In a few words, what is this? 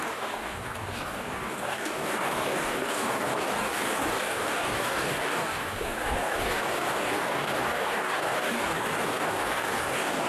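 waves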